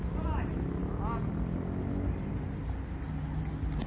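Street ambience: a low, steady traffic rumble with brief voices in the background.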